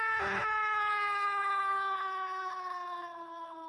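A girl's long, unbroken scream that slowly falls in pitch and fades away as she drops down a chute.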